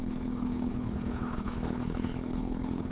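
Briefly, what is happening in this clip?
Onboard sound of a Briggs & Stratton LO206 single-cylinder four-stroke kart engine running at speed on track.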